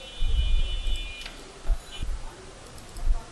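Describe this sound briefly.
Computer mouse clicking.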